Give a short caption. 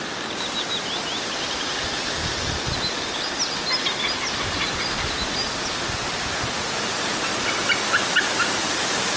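White-tailed eagles calling in alarm near their nest.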